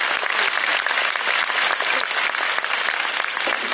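Large crowd applauding, a dense, steady patter of many hands clapping.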